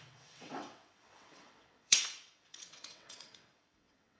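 Steel F-style bar clamp being handled: one sharp metallic clack about two seconds in, followed by a quick run of small rattling clicks as the sliding jaw shifts on the bar.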